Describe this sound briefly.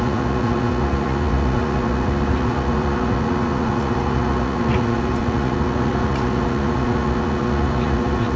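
Steady electrical mains hum from the court's floodlights: an even low buzz with a stack of overtones, unchanging throughout.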